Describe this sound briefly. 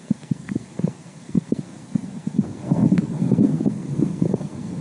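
Wind gusting against a phone's microphone.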